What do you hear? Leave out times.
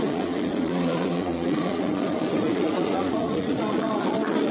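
Steady murmur of a crowd talking in a large hall, with indistinct voices and no clear words.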